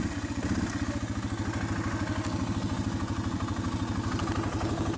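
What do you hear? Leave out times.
2008 Arctic Cat 650 H1 ATV's single-cylinder four-stroke engine idling with an even, rapid thumping pulse.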